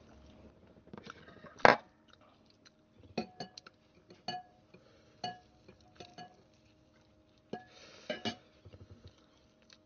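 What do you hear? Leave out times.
People eating at a table: chewing and crunching.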